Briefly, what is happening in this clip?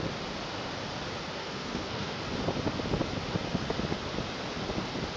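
Rushing river water, a steady noise of current over rocks.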